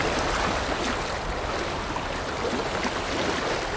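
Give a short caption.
Dental suction and an ultrasonic scaler's water spray during tartar removal: a steady watery hiss and gurgle that swells and fades.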